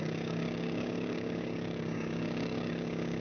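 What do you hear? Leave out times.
A boat engine running at a steady speed, a constant even drone with only slight wavers in pitch.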